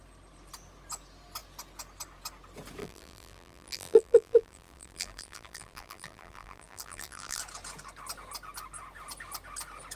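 American red squirrels squabbling at a feeder, chattering: scattered sharp clicks, then a faster run of ticks from about seven seconds in. Three short low notes in quick succession about four seconds in are the loudest sound.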